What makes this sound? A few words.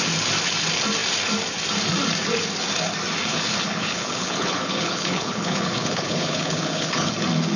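frying oil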